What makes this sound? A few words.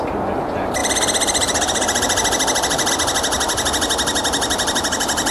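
squirrel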